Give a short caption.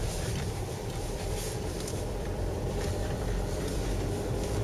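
Land Rover Freelander 2 heard from inside the cabin, driving slowly over a rutted, muddy forest track: a steady engine drone with tyre and suspension noise and a few knocks over the ruts.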